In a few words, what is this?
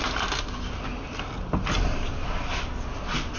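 food handling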